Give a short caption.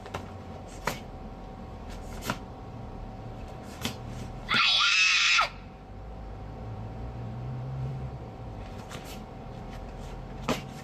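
A karate kiai.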